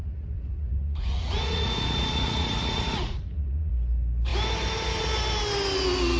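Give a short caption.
DeWalt DCD777 brushless cordless drill in its low speed setting driving a structural screw into wood, in three runs.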